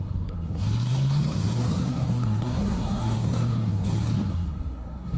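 Chevy mega truck's engine revving hard about a second in, its pitch climbing and then holding under full throttle as the big tires churn through the mud, before the revs drop back near the end.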